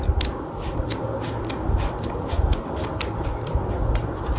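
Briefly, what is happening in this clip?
Scissors cutting folded craft paper: a run of short snips and clicks at an uneven pace.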